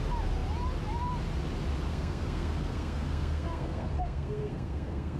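Steady, loud rush of water pouring down a wall of waterfalls beside a river-rapids raft, with a deep rumble underneath. A few brief voices call out over it.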